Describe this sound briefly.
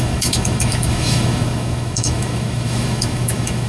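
Computer keyboard being typed on: scattered key clicks in short irregular runs with pauses between them.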